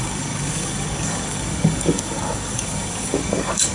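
A man sipping and swallowing beer from a glass, faint, with a few small wet clicks about halfway through and a sharper one just before the end.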